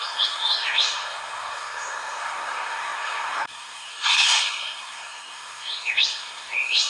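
Wattlebird calling: a quick run of short up-slurred notes, then a single loud harsh burst about four and a half seconds in, then a few more rising notes near the end.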